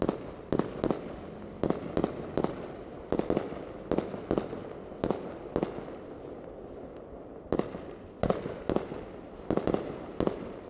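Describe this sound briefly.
Fireworks show: dozens of sharp bangs from aerial shells bursting, in irregular rapid clusters, each trailing off in a short echo, with two brief lulls between volleys.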